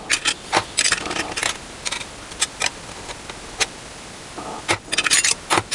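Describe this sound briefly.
Metal tools and small engine parts being handled on a workbench: scattered sharp clicks and clinks.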